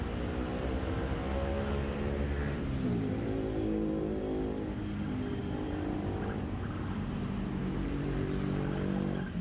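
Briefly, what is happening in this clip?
Busy city-street traffic with a steady rumble of engines and tyres.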